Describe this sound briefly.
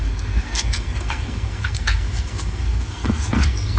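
Laser-cut wooden tail parts of a model aircraft being fitted together by hand: faint, irregular light clicks and taps as the tongue-and-groove pieces are pushed into each other, over a low steady hum.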